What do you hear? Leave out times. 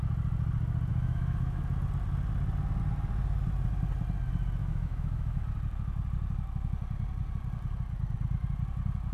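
Triumph Thruxton R's 1200 cc parallel-twin engine running as the motorcycle rides a tight, winding road, a low pulsing engine note that rises and falls with the throttle.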